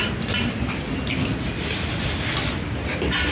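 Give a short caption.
Close-up eating sounds of a man chewing and slurping through a meal of noodles, cucumber and goat meat: a stream of wet chewing and lip smacks with many short clicks, two of them sharper and louder than the rest.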